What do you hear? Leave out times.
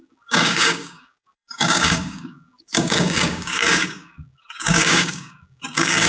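Chef's knife chopping an onion on a wooden cutting board: quick runs of knife strokes knocking on the board, in about eight bursts with short pauses between.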